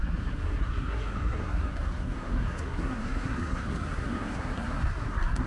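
Street ambience: the steady hum of car traffic on the surrounding roads over a low rumble.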